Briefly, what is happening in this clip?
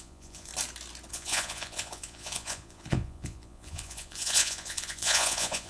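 Foil wrappers of Bowman Chrome baseball card packs being torn open and crinkled by hand, an irregular crackling with sharp rips and scattered short clicks.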